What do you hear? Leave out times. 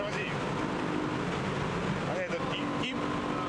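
Inside the cabin of a BMW M3 on the move: the V8 engine and tyre and road noise run steadily at a constant level.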